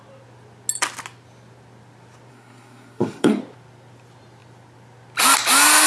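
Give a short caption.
Power drill run in two quick pulses, its motor whine rising and falling each time, over a low steady hum. Two shorter knocks or handling noises come before it.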